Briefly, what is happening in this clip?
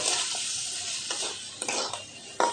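Boiled giant taro (mankochu) pieces sizzling in hot mustard oil and fried spice paste in a steel kadai, stirred with a metal spatula that scrapes and knocks against the pan several times.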